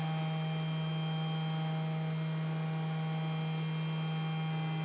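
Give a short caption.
Small homemade PCB milling machine running: its motors give a steady hum with thin, higher steady whines above it, and faint short scraping noises come and go.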